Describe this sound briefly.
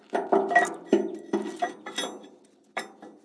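Metal clinking and knocking against the steel underside of a dump truck bed.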